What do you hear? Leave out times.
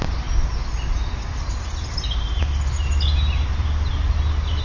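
Birds calling in woodland: scattered short chirps and calls, over a low rumble that swells at times.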